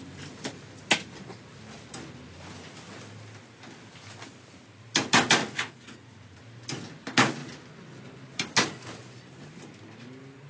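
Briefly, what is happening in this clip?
Hand tools knocking and clicking against old caravan wall timber, screws and nails as the rotten frame is stripped out. Scattered sharp knocks.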